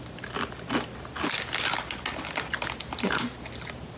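A person chewing a mouthful of small crunchy cheese-flavoured Torcida corn snacks close to the microphone: a rapid string of sharp crunches over about three seconds.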